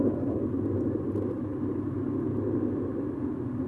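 A car driving at speed, heard from inside the cabin: a steady low rumble of engine and road noise.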